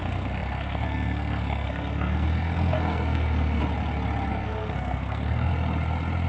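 Diesel farm tractor engine working under load as it hauls a heavily loaded trolley up a slope: a loud, deep, steady drone that swells a little twice.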